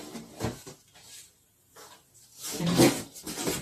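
Cardboard boxes knocking and scraping as a boxed pan is lifted out of a large shipping carton, with a sharp knock at the start and a louder stretch of scraping and rustling about three seconds in.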